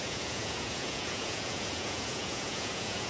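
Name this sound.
waterfall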